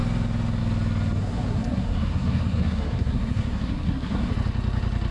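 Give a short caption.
Polaris ATV engine running as it is ridden slowly, its pitch rising and falling several times with the throttle.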